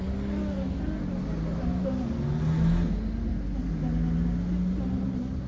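Street traffic, with a car passing close by about two and a half seconds in.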